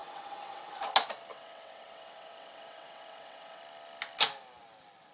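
Sony Betamax SL-F60 video recorder mechanism running in rewind: a steady motor whine with a loud mechanical click about a second in, after which the whine carries on at a changed pitch. Near the end a double click switches the mechanism to stop, and the whine winds down and fades.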